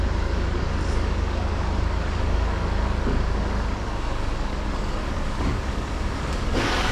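Road vehicles idling and moving close by, a steady deep engine rumble under a wash of traffic noise. A short hiss sounds near the end.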